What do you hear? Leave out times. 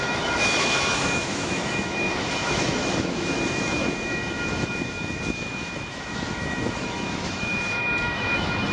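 Freight train cars rolling past at close range: autoracks, tank cars and flatcars.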